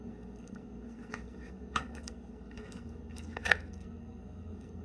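Paper plate of salad being handled: a few sharp crackles and clicks, the loudest about two seconds in and another just before four seconds.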